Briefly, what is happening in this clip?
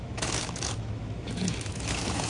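Intermittent rustling and handling noise over a steady low hum.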